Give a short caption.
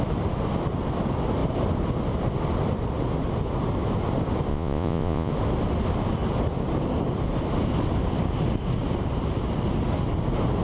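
Steady rush of wind and road noise from a 2015 Corvette Z06 driving at speed.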